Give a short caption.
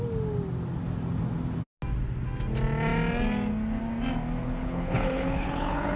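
Nissan 350Z's 3.5-litre V6 pulling hard from a roll, its pitch climbing and falling back at each of several upshifts, heard from inside the car.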